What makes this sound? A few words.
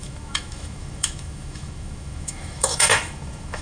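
screwdriver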